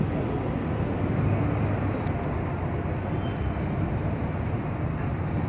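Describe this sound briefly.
Diesel engine of a road-rail truck running steadily as it slowly approaches along the rails, hauling loaded ballast hopper wagons, over a constant hum of city traffic.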